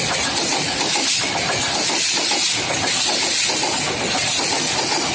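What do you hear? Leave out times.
KRL electric commuter train passing close at speed: a loud, steady rumble and rush with wheels clattering over the rails.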